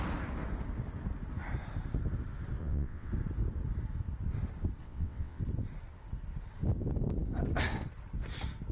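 Wind buffeting the microphone of a camera mounted on a moving road bicycle: a loud, uneven low rumble, with two short, sharper sounds near the end.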